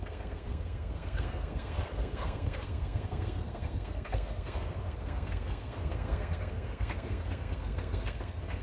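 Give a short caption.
Norfolk Southern freight train of covered hopper cars rolling past, its wheels clicking over the rails above a steady low rumble.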